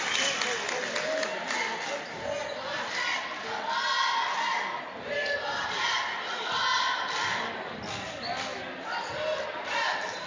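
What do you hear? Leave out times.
Basketball bouncing on a hardwood gym floor during play, with voices echoing around the gym.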